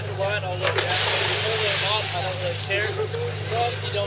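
Steady low hum of a dive boat's engine running, with people talking over it. About a second in, a rushing hiss sounds for roughly a second and a half.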